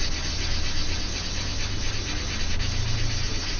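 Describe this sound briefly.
400-grit silicon carbide paper scrubbed over a flat aluminium beam wetted with conditioner: a soft, scratchy sanding sound in repeated strokes, the wet abrasion that cuts through the machining marks and oxide before a strain gauge is bonded.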